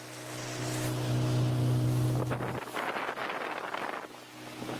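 Speedboat engine running steadily at speed, with water rushing past the hull and wind on the microphone. About halfway through the engine hum weakens and a burst of water and wind rush takes over.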